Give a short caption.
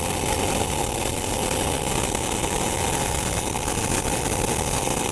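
Steady crackle and hiss of a MIG welding arc from a three-phase TOPGUN MIG 315VS welder, set to about 22.5 volts and running 1 mm solid wire. The bead is being laid on 20 mm-thick steel plate and the arc holds evenly with no breaks.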